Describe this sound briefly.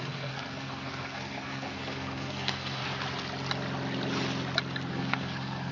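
Footsteps rustling through dry fallen leaves and brushing past twigs, with a few sharp snaps, over a steady low hum.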